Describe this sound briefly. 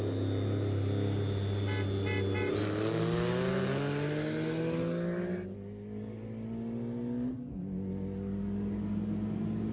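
Tuned, 410 hp Mitsubishi Lancer Evolution X turbocharged four-cylinder, heard from inside the cabin on a 40 roll race. It runs steadily.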